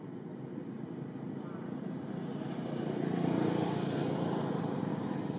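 Passing vehicle traffic: a steady rushing noise that swells louder about three to four seconds in, then eases off a little.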